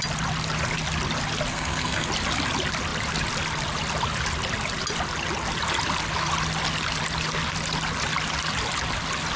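Creek water running steadily past the bank, with three short metallic clicks from a steel body-grip trap and its chain being handled.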